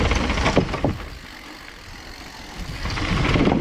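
Mountain bike riding downhill, heard from the rider's camera: tyres rumbling and knocking over wooden boardwalk planks with wind on the microphone. The noise drops for about a second in the middle, then tyre and wind noise rise again as the bike rolls onto dirt.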